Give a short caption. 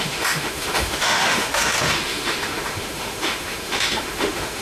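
Scattered light clicks and taps from things being handled on a desk.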